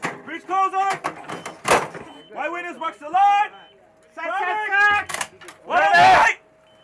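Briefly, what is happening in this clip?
Howitzer crew shouting commands at an M777 howitzer in short bursts.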